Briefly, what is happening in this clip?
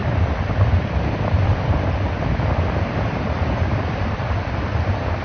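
Steady wind rumbling on the microphone over a hiss of surf on the shore.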